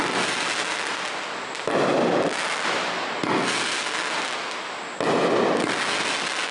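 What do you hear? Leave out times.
PyroShine Crackling Mystics 13-shot, 200-gram firework cake firing.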